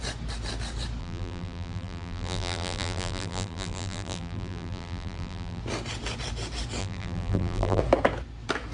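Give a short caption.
Hand nail file rasping in quick back-and-forth strokes over long coffin-shape artificial nails, shaping them, with a few light knocks.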